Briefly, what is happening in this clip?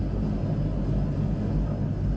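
De Havilland Canada DHC-6 Twin Otter floatplane's turboprop engines and propellers running with a steady low drone, heard from inside the cabin as it taxis on the water.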